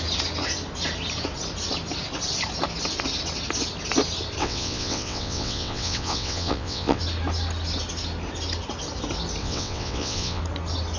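Many small birds chirping continuously in the background, with scattered light clicks and a low steady hum underneath.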